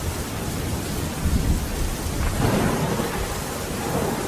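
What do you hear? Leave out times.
Steady rain with rolling thunder.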